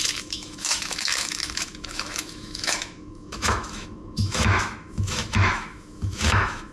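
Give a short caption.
An onion being trimmed and peeled on a wooden cutting board.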